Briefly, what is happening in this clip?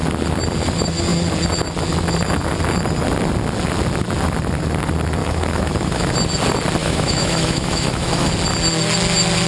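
V303 Seeker quadcopter's motors and propellers buzzing steadily in flight, the pitch wavering as the motors change speed, with wind rushing over the on-board microphone.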